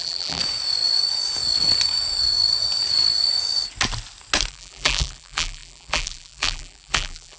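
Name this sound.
chopping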